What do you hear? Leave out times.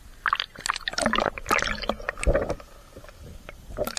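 Sea water splashing and gurgling right at the microphone as it moves through the surface.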